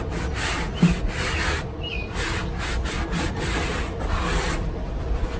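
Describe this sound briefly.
Wadded paper towels rubbing and scraping greasy residue off the metal inside a Weber Genesis II gas grill's firebox, in repeated wiping strokes, with a couple of light knocks against the metal.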